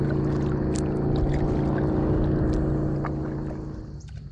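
An airboat passing: its engine and propeller run steadily, then fade away about four seconds in.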